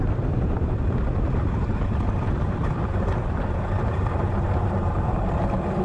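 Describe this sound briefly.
Ice boat sailing at speed: steel runners rumbling and hissing over lake ice, with heavy wind buffeting on the hull-mounted camera.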